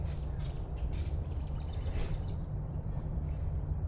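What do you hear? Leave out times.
Ducklings peeping.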